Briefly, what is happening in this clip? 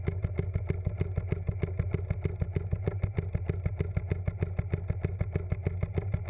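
A motor heard underwater.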